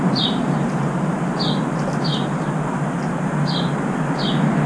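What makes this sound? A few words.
bird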